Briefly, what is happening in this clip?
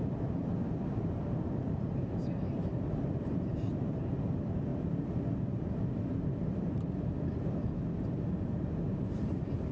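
Steady road and engine noise inside a moving car's cabin, loud on the microphone.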